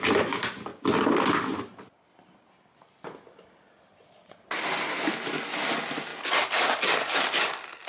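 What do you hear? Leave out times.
Ragdoll kitten scratching and digging in a tray of litter granules: rapid gritty rustling in three long spells, with short pauses between.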